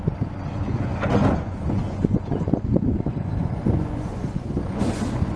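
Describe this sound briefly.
Automated side-loader recycling truck's diesel engine and hydraulic lifting arm working as the arm grips a recycling cart, raises it over the hopper and tips it, with clattering as it goes.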